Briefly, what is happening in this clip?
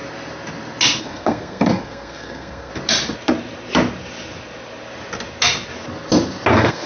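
A camp bed being set up by hand: about a dozen sharp clicks and knocks of its frame and parts going into place.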